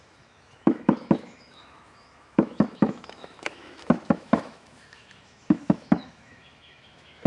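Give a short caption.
A drum beaten in a steady repeated rhythm.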